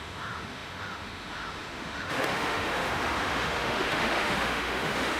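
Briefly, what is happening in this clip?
Choppy sea water lapping against a concrete harbour seawall, with wind and wind buffeting on the microphone.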